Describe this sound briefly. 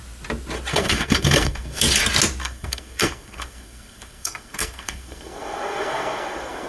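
Synology RS422+ rackmount NAS being handled and powered on: a run of sharp clicks and knocks from hands on its front panel and buttons.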